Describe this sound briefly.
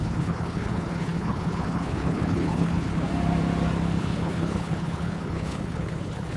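Road traffic: engines of passing vehicles running with a steady hum that swells and changes pitch as they come and go.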